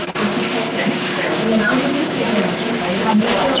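A tissue rubbed over shaded drawing paper in quick repeated strokes, a steady dry scrubbing, blending and smoothing the shading into an even tone.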